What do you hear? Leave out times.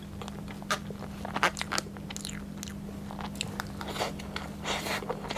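Close-miked eating of chocolate cream cake: biting and chewing with many small wet mouth clicks, and now and then a utensil scraping a plastic tray. A steady low hum runs underneath.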